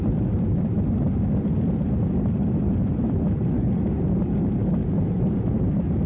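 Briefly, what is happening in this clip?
Airbus A321 jet engines at takeoff thrust heard from inside the cabin over the wing, with the rumble of the wheels on the runway during the takeoff roll: a loud, steady, deep roar.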